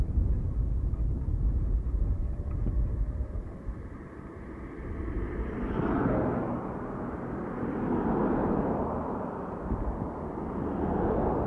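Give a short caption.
Wind rumbling on the microphone of a camera carried on a bicycle along a road.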